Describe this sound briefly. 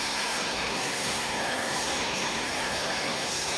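Six-line plastic bag making machine running, a steady mechanical noise.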